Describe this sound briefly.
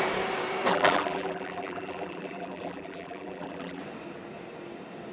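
A 7 subway train pulling out of the station.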